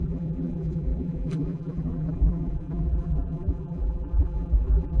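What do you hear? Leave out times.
Diesel Mitsubishi Pajero cruising at highway speed, heard from inside the cabin: a steady low drone of engine and tyre-on-road noise.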